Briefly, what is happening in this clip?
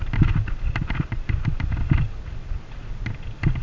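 Wind rumbling on a helmet-mounted camera's microphone as a mountain bike descends rocky singletrack, with frequent knocks and rattles of the bike jolting over rocks.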